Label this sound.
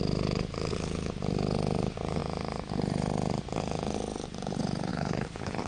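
cat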